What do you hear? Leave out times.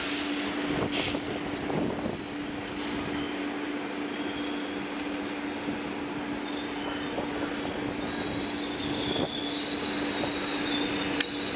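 Indian Railways passenger coaches rolling along the tracks, a steady rumble of wheels with a low hum underneath.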